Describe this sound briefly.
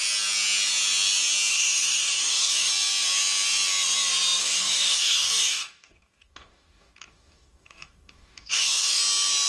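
Angle grinder cutting metal in two runs.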